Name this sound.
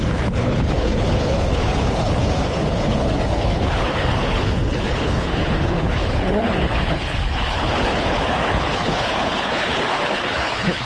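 wind noise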